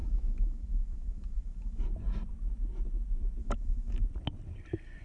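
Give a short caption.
Water sloshing and splashing against a waterproof action camera at the surface, with sharp clicks of droplets and ripples hitting the housing. After a short quiet dip the camera goes under, and the sound becomes a dense, muffled underwater rumble with bubbling from the diver's scuba exhaust.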